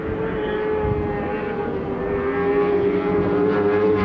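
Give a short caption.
Racing motorcycles running on the circuit, several overlapping engine notes whose pitch rises and falls as the bikes accelerate and shift.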